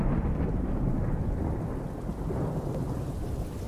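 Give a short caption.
Thunderstorm.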